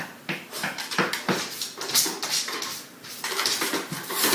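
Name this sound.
dog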